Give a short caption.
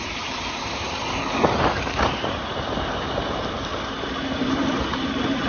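Segway Ninebot GoKart Pro electric go-kart driving fast on asphalt: a steady rumble of the tyres and moving air.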